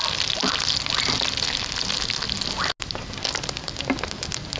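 Pieces of fish frying in hot oil in a pan, sizzling with frequent crackles and pops. The sound breaks off for an instant about three seconds in, then the crackling goes on.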